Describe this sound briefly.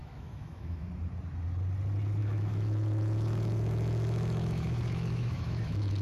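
Performance cars accelerating hard past, engines revving with pitch climbing and dropping through gear changes.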